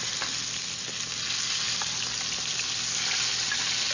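Steaks and melted butter sizzling loudly and steadily in a very hot cast iron skillet as the steaks are basted to finish the sear. Now and then a metal spoon clicks lightly against the pan.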